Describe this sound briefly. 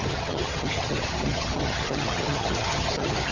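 Kitchen knife cutting wet, raw sea anemone on a plastic cutting board.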